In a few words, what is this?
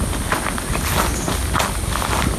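footsteps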